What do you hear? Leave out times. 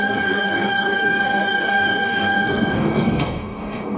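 Door-closing warning buzzer of a Budapest HÉV suburban train.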